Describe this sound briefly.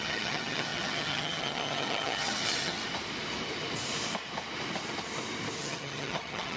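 Class 66 diesel locomotive and its train of loaded biomass hopper wagons approaching and passing close, the sound building steadily from faint to loud.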